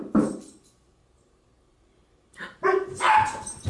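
Dog barking: two sharp barks close together, then, after a pause of about two seconds, a quicker run of several more barks.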